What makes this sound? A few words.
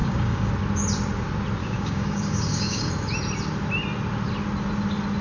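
bird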